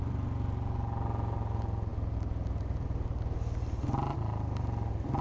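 Royal Enfield Bullet's single-cylinder engine running steadily, with a rapid, even exhaust thump. Two short higher tones sound about three and a half and five seconds in.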